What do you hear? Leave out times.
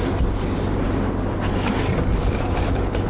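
Gloved hands handling and unfolding a cardboard perfume box: faint rustling and rubbing of paperboard, with a few soft taps.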